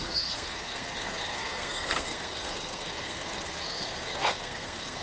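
High-pitched insect chirping in an even, rapid pulse of about seven chirps a second, starting about half a second in, with a couple of faint rustles.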